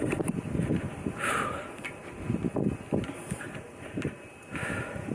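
Irregular knocks, thumps and rustling of body movement picked up by a body-worn camera as its wearer moves along a metal handrail by concrete steps, with a few sharp clicks.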